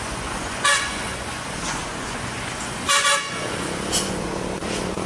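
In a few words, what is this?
truck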